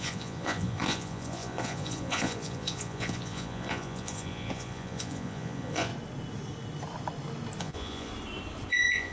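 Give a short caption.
Microwave oven being set: a few scattered clicks and knocks.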